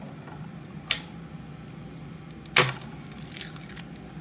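Garlic being peeled with a knife on a glass chopping board: two sharp knocks of the knife on the glass, about a second in and just before three seconds, the second the louder, followed by a brief papery rustle of the garlic skin coming away.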